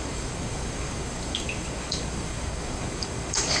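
Tarot cards being handled on a tabletop: a few faint, scattered soft clicks over a steady low background hum, with a short breath near the end.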